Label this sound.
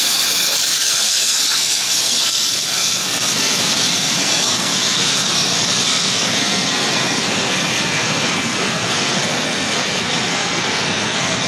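steam train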